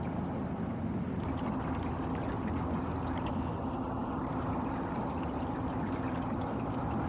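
Outboard boat motor running steadily, with water rushing and splashing against the hull.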